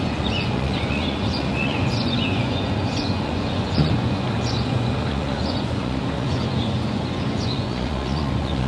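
A steady engine hum runs under birds chirping, short falling chirps coming once or twice a second.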